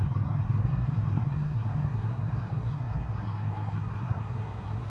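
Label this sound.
car engine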